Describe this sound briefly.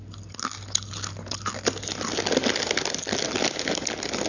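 Close-up crunching and chewing of crisp potato chips, bite after bite in bouts with short pauses between them.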